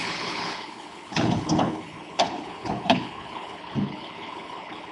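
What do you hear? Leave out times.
Labrie Top Select side-loading recycling truck at a curbside stop.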